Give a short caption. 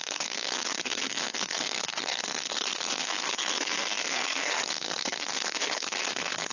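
A handheld router running continuously as it cuts a deep mortise in a wooden board: a steady harsh noise shot through with dense crackling as the bit chews through the wood.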